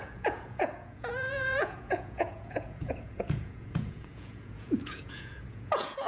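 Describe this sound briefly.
A woman laughing hard in short, rapid bursts.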